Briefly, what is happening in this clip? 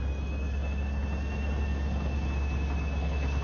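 Caterpillar crawler dozer's diesel engine running steadily under load while it pushes mud.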